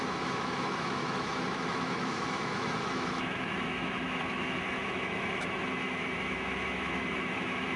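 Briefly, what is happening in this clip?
Fire engine's engine running steadily while it pumps water to the hoses, a constant hum with several held tones.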